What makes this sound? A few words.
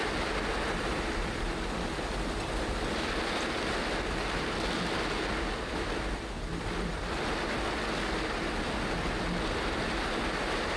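rain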